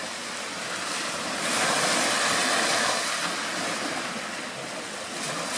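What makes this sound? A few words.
waves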